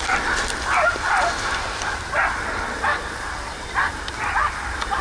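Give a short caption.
Hunting dogs barking and baying in the distance, a dozen or so short, irregular barks. This is typical of hounds working a boar drive.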